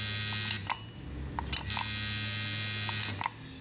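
Coil tattoo machine buzzing on an Atom power supply, run in two short stretches with a pause of about a second between them, and a couple of small clicks in the gap.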